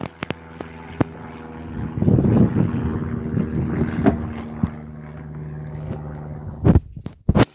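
Caravan entry door being worked: light clicks from the plastic door handle and latch, then two heavy thuds half a second apart as the door is opened and someone climbs inside. A steady distant engine drone and wind on the microphone run underneath.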